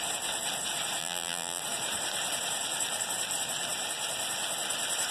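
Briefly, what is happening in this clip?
Freshly roasted coffee beans stirred by hand in a stainless steel bowl to cool them, over a steady rushing hiss.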